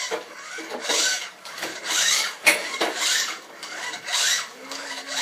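Plastic toy truck pushed back and forth, its wheels and gears rasping about once a second, with one sharp click near the middle.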